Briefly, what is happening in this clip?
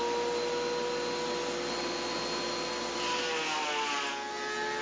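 A dust collector hums steadily.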